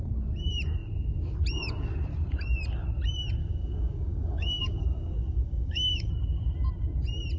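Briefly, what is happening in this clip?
A bird calling over and over.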